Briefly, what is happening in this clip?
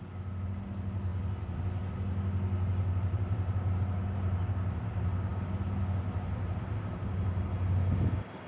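Diesel locomotives leading an intermodal freight train approaching, their engines a steady low drone that grows louder.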